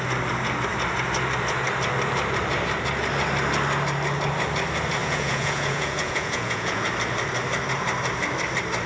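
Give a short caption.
Engine of a twin paddle-wheel weed-cutting boat running steadily as its paddle wheels churn the water, with an even rhythmic pulsing.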